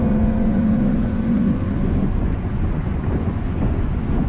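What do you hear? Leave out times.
Renault Clio 182's 2.0-litre four-cylinder engine running hard, heard inside the cabin over road and wind noise.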